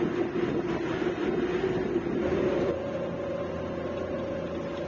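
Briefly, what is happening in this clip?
Bus engine and road noise heard from inside a moving Uttarakhand Roadways hill bus.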